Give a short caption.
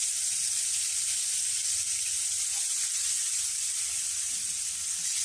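Marinated fish pieces sizzling in hot oil in a kadai, a steady loud hiss. The sizzle surges briefly a few times as more pieces are lowered into the oil.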